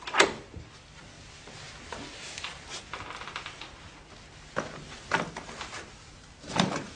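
A wooden panelled door pushed open, with one sharp latch click about half a second in. A few soft footfalls and handling knocks follow as someone steps through.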